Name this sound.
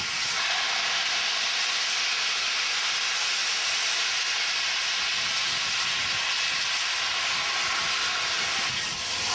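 steam locomotive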